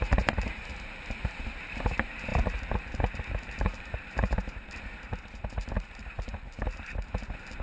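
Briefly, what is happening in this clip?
Wind rumbling over an action camera's microphone as a road bicycle rides along, with frequent small knocks and rattles from road vibration.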